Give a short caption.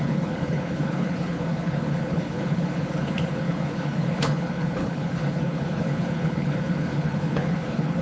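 Steady low hum of a kitchen appliance.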